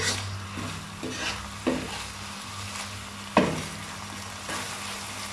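Small pieces of spiced chicken frying in a pan with a faint sizzle, stirred with a wooden spatula that scrapes and taps the pan a few times, most sharply about three and a half seconds in.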